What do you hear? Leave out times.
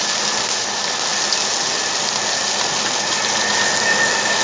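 Pork sizzling on a tabletop barbecue grill: a steady hiss.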